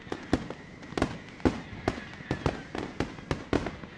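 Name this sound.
fireworks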